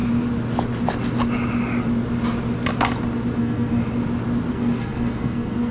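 Steady low hum of a kitchen ventilation fan, with a chef's knife cutting through a soft hoagie roll on a plastic cutting board: a few light clicks about a second in and a sharper knock of the blade on the board about three seconds in.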